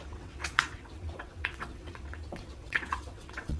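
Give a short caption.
A person gulping beer from a glass: a series of short, wet swallowing clicks.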